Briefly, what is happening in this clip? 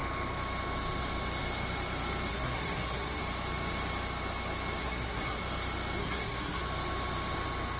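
Champion 14 kW home standby generator running steadily on natural gas inside its sound-dampening enclosure: an even, quiet hum like an air conditioner, with a faint steady whine above it. It is warming up on its self-test run.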